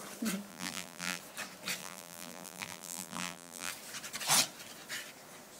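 Two Staffordshire bull terriers play-wrestling, panting hard in quick, irregular breaths, the loudest about four and a half seconds in.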